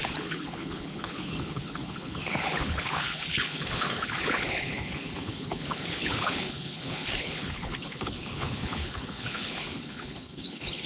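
Jackson Big Rig fishing kayak being paddled across a pond: soft paddle strokes and drips, with light knocks against the plastic hull. A steady high-pitched hiss runs behind it, and a few short rising chirps sound near the end.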